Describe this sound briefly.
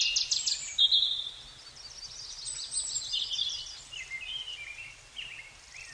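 Songbirds singing.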